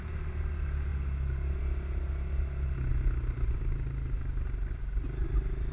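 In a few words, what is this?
motorcycle engine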